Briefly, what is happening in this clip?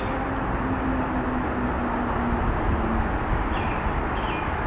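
Small birds calling over a steady outdoor noise.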